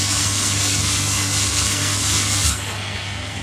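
Koi pond filtration equipment running: a steady electrical pump hum under an even hiss of moving water and air. About two and a half seconds in, the hiss and a higher hum drop away and the sound gets quieter, leaving the low hum.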